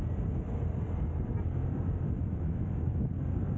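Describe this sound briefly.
Motorcycle running at speed down the road, a steady low rumble with wind rushing over the microphone.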